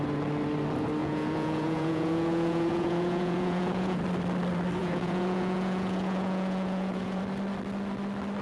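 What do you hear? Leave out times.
1985 Toyota Corolla GT-S AE86's 16-valve 4A-GE four-cylinder heard from inside the cabin, held at high revs under load.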